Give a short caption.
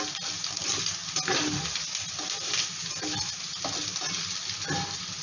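Cubed pork and ham luncheon meat and minced garlic sizzling in hot oil in a frying pan, with a spatula scraping and tapping the pan as it stirs them.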